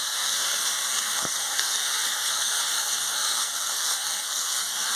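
Broccoli sizzling and steaming in a hot cast-iron skillet with a little water just added to make steam: a steady hiss, with one light tick about one and a half seconds in.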